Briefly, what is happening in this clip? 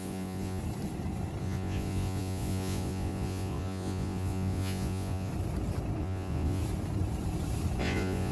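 Massey Ferguson 241 tractor's three-cylinder diesel engine running steadily.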